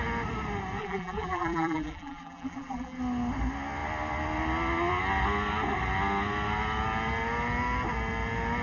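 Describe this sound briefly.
In-car sound of a 2001 CART Champ Car's turbocharged V8 at racing speed.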